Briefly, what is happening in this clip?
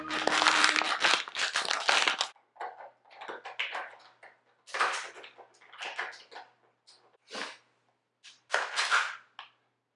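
Empty plastic water bottle crinkled and squeezed in a hand.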